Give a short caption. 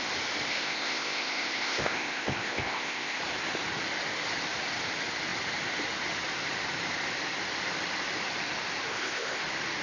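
A mountain stream rushing down a sloping bare-rock slide and small cascade, a steady, even rush of water.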